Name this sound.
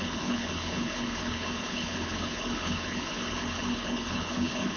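machinery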